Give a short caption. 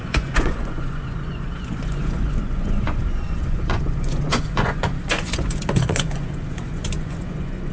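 Small outboard motor idling steadily.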